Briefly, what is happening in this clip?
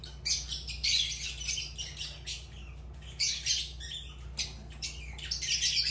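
Fischer's lovebirds chattering: a dense, almost unbroken run of high-pitched chirps with brief breaks, over a steady low hum.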